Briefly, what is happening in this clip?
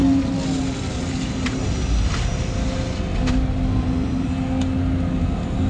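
Volvo EC220 excavator's diesel engine and hydraulics running under load from inside the cab, as the machine swings and dumps a bucket of wet pond mud. A steady hydraulic hum swells briefly early on, with a few light knocks later.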